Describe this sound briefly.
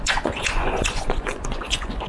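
Mukbang eating of fatty beef slices in chili broth.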